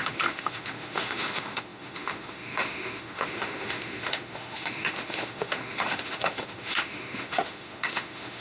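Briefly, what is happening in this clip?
Scattered light clicks, taps and rustles of a plastic liftgate trim panel being handled and fitted back into place.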